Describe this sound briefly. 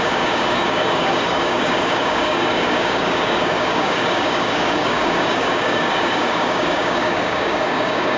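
Baby Axelson engine lathe running under power while a tool turns down an aluminum bar, a steady mechanical hum with a constant whine and the noise of the cut.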